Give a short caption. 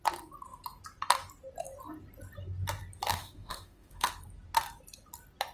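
Close-up crunching of raw, uncooked rice grains being chewed.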